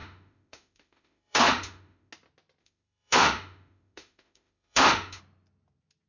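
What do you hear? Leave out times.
Sig Sauer P238 .380 ACP pistol firing about a dozen shots, each a sharp crack with a short ring.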